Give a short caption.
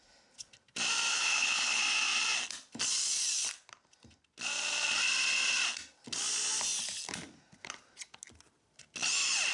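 Black+Decker cordless drill with a small twist bit boring holes through the bottom of a thin clear plastic container.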